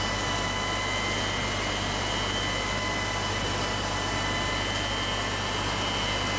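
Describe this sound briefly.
Portable on-site valve-seat grinding machines running steadily on power-plant valves.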